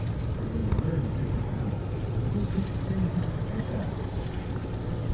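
Twin Mercury four-stroke outboard motors idling with a steady low rumble, with wind on the microphone. Near the end come a few loud bumps on the microphone.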